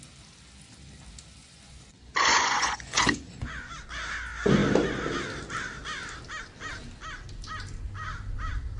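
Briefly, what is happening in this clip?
Crows cawing again and again.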